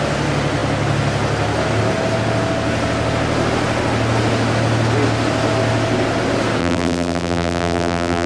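Canal tour boat's motor running steadily, a low drone with a faint higher whine, its pitch shifting slightly about one and a half seconds in.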